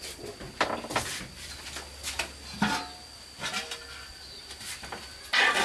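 Metal cooking pot being handled on a brick stove: scattered knocks and short ringing clanks, the loudest about five and a half seconds in as the pot is lifted.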